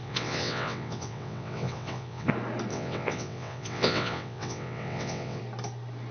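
Scattered quiet clicks of a computer mouse, roughly one every half second, over a steady low hum.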